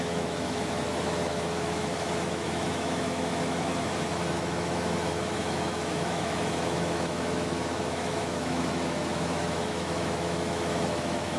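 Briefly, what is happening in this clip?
Cessna 172SP's four-cylinder Lycoming IO-360 engine and propeller droning steadily in cruise, heard from inside the cabin.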